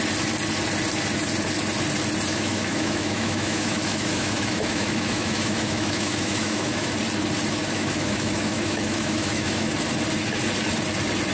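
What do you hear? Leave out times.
Leafy greens sizzling steadily in a hot frying pan while being turned with wooden chopsticks, with a few light clicks of the chopsticks against the pan.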